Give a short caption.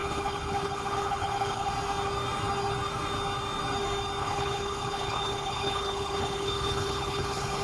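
Dirt Devil Quick Flip Pro cordless hand vacuum running steadily: an electric motor whine over rushing suction air, as its crevice nozzle is worked over car floor carpet.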